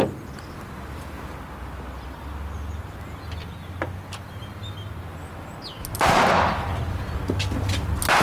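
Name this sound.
revolver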